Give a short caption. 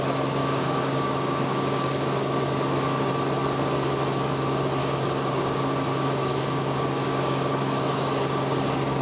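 Robinson R44 helicopter in flight, heard from inside the cabin: its six-cylinder Lycoming piston engine and rotors running steadily, a constant low hum with a few fainter steady tones above it.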